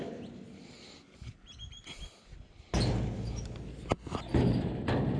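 Heavy wooden folding chair being loaded into a box trailer: after a quieter start, wood suddenly clatters and scrapes against the trailer about two and a half seconds in, with a sharp knock a second or so later.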